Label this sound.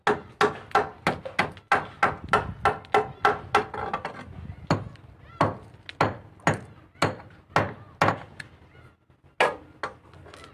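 hammer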